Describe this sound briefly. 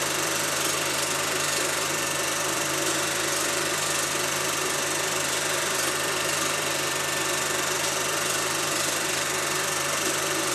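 Film projector running: a steady mechanical whirr and hum from its motor and film transport.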